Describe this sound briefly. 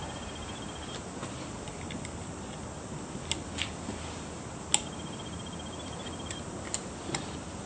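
A few sharp, scattered clicks of small steel pocket-knife parts being handled and pressed together over brass assembly pins while the back spring is set under tension. Behind them an insect trills in short, repeated bursts.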